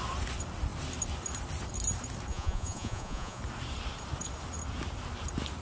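Outdoor walking ambience: a steady low rumble of wind and handling on the microphone with scattered light clicks, and one sharp click about two seconds in.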